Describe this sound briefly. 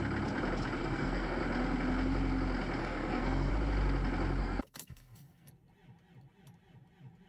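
Cold diesel engine running roughly just after a hard start in deep frost, heard from inside the car's cabin.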